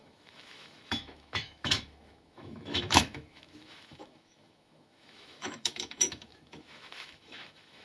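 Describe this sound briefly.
Irregular clicks, knocks and clatter of a motorcycle rear shock absorber, its coil spring and a steel top plate being handled and fitted together on a bench-top spring compressor.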